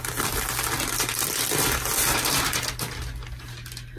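Packaging crinkling and rustling as a bundle of clothes is unwrapped and an item is pulled out. It is loudest a little under two seconds in and quietens near the end.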